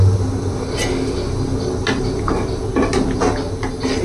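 Metal ladle tapping and clinking lightly against an aluminium kadhai of thick dal, a handful of separate clicks, more of them toward the end as the ladle stirs.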